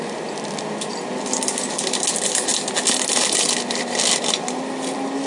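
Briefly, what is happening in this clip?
Plastic pouch crinkling as it is handled and tipped to slide the kombucha SCOBY into the jar, a faint run of short crackles.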